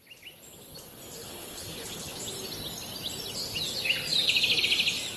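Wild birds chirping and calling over a steady high hiss, fading in at the start; a fast trill of rapid repeated notes comes about four seconds in.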